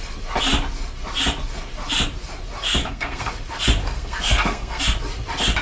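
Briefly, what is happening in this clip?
Bicycle hand pump inflating a newly fitted inner tube.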